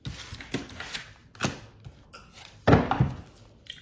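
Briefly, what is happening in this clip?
Tarot cards being shuffled by hand.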